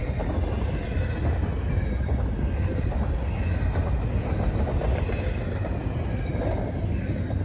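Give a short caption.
Double-stack container well cars of a long intermodal freight train rolling past, wheels clattering and rumbling steadily on the rails.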